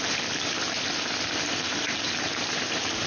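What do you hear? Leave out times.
Breadcrumb-coated bread pieces deep-frying in hot oil: a steady sizzle with scattered crackles and pops.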